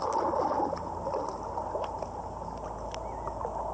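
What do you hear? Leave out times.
Pool water sloshing and bubbling, heard muffled through the water with the camera at or below the surface.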